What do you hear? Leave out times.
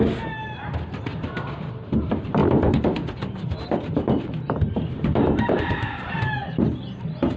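Scattered knocks and taps from paint-roller work on a corrugated metal roof.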